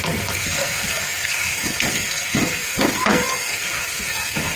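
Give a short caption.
Sliced onions and cumin seeds frying in oil in a wok, with a quiet sizzle and a steel ladle clinking and scraping against the pan.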